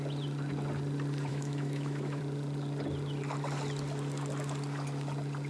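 A steady low hum from a small motor on the boat, one unchanging pitch with an overtone, with scattered light clicks as a blue catfish is fought and reeled in on a heavy rod.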